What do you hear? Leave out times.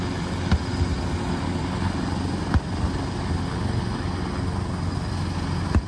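Several large military helicopters hovering and flying low: a steady, loud low rotor drone with turbine whine above it.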